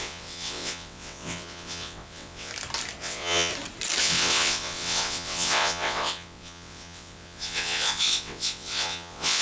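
Rustling, crinkling and light clinking of small objects being handled, in several irregular bursts with quieter gaps between.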